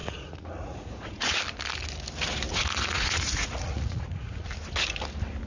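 Footsteps crunching on dry wood-chip mulch and fallen oak leaves, in irregular steps.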